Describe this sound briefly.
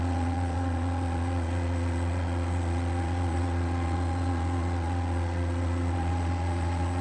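Excavator's diesel engine running steadily with a deep, even hum.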